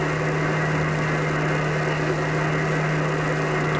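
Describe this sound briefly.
Shortwave receiver's speaker giving steady band noise, a hiss cut off above the voice range, as the radio is tuned upward in upper sideband through empty frequencies around 27.6 to 27.8 MHz. A steady low hum sits under the hiss.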